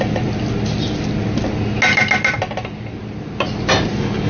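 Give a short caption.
A utensil clinking against the cooking pot as fried potatoes go onto the pilau rice.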